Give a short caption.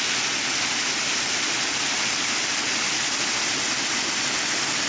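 Several small waterfalls cascading over moss-covered rock tiers: a steady, unbroken rush of falling water.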